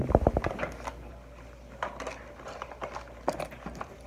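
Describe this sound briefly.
Small items being handled and packed into a fabric zip pouch: scattered taps, clicks and rustles.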